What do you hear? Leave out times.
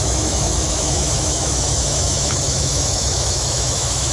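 Steady outdoor background noise: a low rumble with an even hiss over it and no distinct event.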